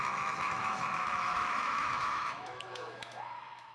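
Loud, sustained shouting that cuts off abruptly about two and a half seconds in. A few sharp clicks follow before the sound fades out.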